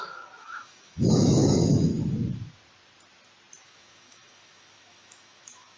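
A loud puff of noise close on the microphone, lasting about a second and a half, comes about a second in. It is followed by a few faint, spaced clicks of a marker on the writing board.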